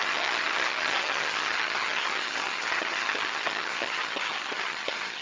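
Audience applauding steadily, with a few louder single claps close by standing out in the second half.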